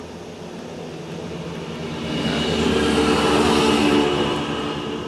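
A passing vehicle: a mechanical hum with several steady low tones and a faint high whine, growing louder to a peak about three and a half seconds in and then fading.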